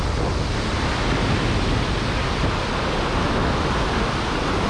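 Surf washing through shallow water, with wind buffeting the microphone. A steady rushing noise with a low rumble underneath, even throughout.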